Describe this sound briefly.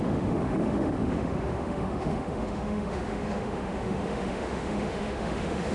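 Wind buffeting the microphone over the rush of sea water along a cargo ship's hull as it rolls in a swell, with a steady low hum beneath.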